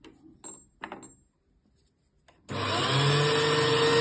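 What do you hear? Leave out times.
Small bench lathe running while a hand-held tool works a bakelite prayer bead.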